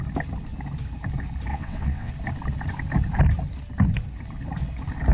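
Wind buffeting the microphone and water lapping against a plastic fishing kayak, with three low thumps in the second half.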